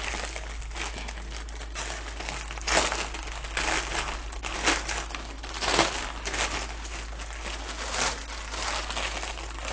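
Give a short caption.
Clear plastic bag holding small packets of diamond-painting drills crinkling steadily as hands turn and handle it, with louder sharp crackles several times.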